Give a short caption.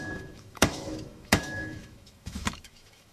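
Hammer blows on a woofer's metal basket and magnet assembly, trying to knock the glued magnet off.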